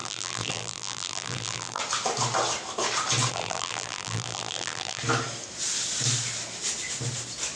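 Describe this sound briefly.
Wet hands rubbing a bar of homemade soap into a lather: quick, wet, scratchy rubbing strokes that go on without a break.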